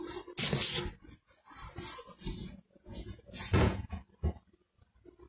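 A few short knocks and clatters in a small room. The loudest is a bump with rustling about three and a half seconds in, as a phone is picked up and handled.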